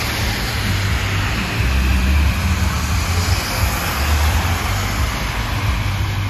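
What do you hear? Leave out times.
Traffic on a rain-wet street: car tyres hiss on the wet road, swelling and fading as several cars pass, over a steady wash of rain and a low rumble.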